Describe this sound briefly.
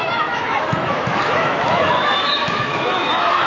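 Indoor volleyball match in a large hall: many overlapping voices of players and spectators calling and shouting, with the smack of volleyballs being hit and bouncing on the court.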